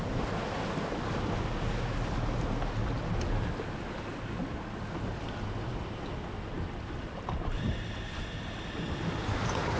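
Center-console fishing boat running across the water: a low engine drone under the rush of water and wind noise on the microphone. A faint high whine comes in near the end.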